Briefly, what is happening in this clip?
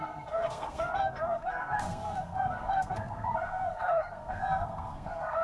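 Dense, continuous chorus of snow goose calls: many short, high honks overlapping without a break.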